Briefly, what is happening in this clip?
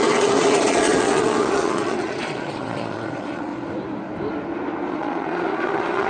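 Engines of a pack of stock race cars circling an oval track in a steady drone.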